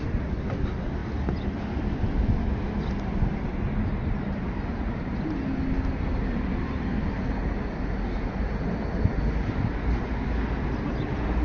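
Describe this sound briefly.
Steady road traffic noise from nearby city streets, with a gusty low rumble of wind on the microphone.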